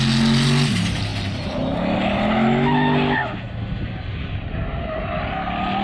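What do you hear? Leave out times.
A performance car's engine revving hard as it accelerates, its pitch climbing and dropping back with each gear change.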